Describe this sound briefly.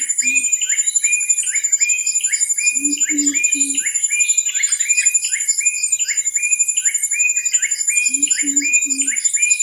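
Tropical riverside wildlife chorus.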